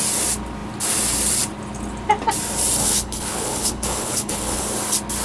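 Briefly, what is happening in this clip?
Airbrush hissing in about a dozen short bursts as the trigger is pressed and released.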